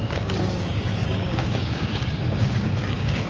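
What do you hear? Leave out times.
Footsteps of several people walking on a dry, leaf-strewn dirt path: irregular soft crunches and taps.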